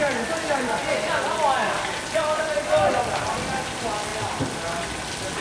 Fruits and vegetables wholesale market
Sony Hi-MD MZ-RH1 +Sony ECM-MS907
8 March 2012, 05:44